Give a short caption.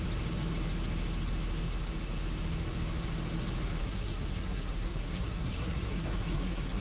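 Helicopter in flight: steady rotor and engine noise, a loud, even drone with a low throb underneath.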